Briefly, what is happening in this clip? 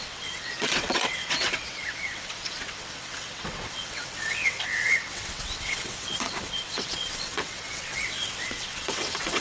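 Plastic dash display housing of a Citroen Berlingo being pried up off the dashboard by hand.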